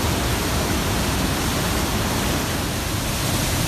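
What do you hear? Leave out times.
River in flood at high water, rushing steadily through rapids and falls, heard as a loud, even wash of water noise.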